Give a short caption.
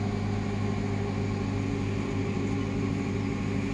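Ship's machinery running with a steady low, even hum and overtones above it, unchanging throughout.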